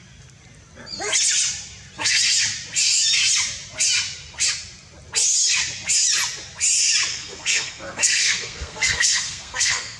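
Long-tailed macaque calling over and over: about a dozen loud, high-pitched squeals, each under half a second, starting about half a second in.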